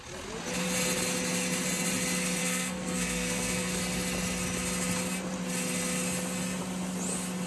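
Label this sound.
excavator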